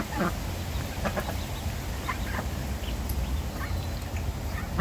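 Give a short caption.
Domestic ducks giving scattered short quacks and calls.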